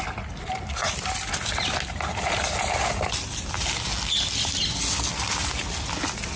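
Stray puppies eating from plastic bowls and dogs moving about on dry leaves and dirt: scattered light clicks, crunches and rustles.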